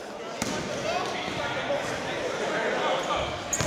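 Basketball bouncing on the gym floor, with a sharp impact about half a second in and another near the end, over a steady chatter of spectators' voices.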